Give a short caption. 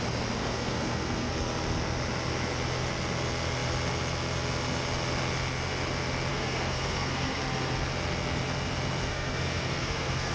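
Paramotor engine and caged propeller running steadily in flight, an even drone that holds its level throughout.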